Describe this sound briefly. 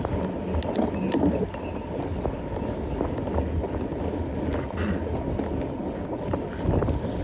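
Wind rushing over the microphone of a moving mountain bike, a steady low rumble with occasional sharp knocks and rattles from the bike over bumps.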